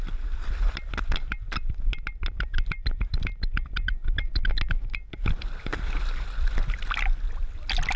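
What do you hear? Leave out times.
Lake water sloshing and gurgling around a camera strapped to a swimming springer spaniel, with irregular splashes from its paddling and a constant low rumble underneath.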